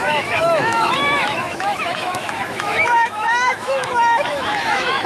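Several voices talking and calling out at once, overlapping, with a few louder held shouts near the end: spectators and players during a soccer game.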